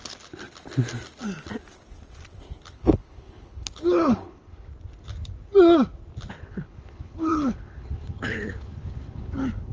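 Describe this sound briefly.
A man grunting with effort through a set of pull-ups.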